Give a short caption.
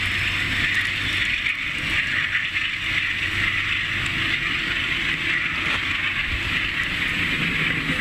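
Passenger train coaches rolling past on snow-covered track: a steady hiss and rumble of the train in motion.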